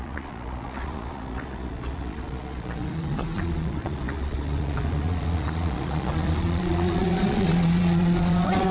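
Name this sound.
car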